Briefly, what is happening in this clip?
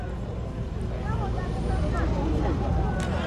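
A draft horse whinnying amid the chatter of a crowd of onlookers.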